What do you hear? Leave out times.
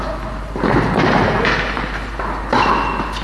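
Tennis rally on an indoor court.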